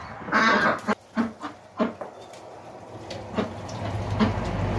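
Domestic ducks quacking: one loud quack about half a second in, then a few shorter, fainter quacks. A steady low hum comes in near the end.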